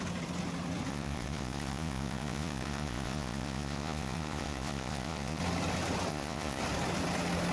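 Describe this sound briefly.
Rice combine harvester running steadily at work in the field: its diesel engine's low, even hum under a continuous rushing mechanical noise.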